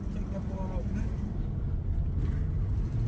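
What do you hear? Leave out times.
Car engine and road noise heard inside the cabin while driving, a steady low hum.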